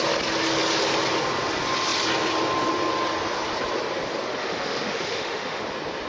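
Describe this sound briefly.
Conrail diesel-electric freight locomotives working hard under load, a heavy engine roar that gradually gets quieter.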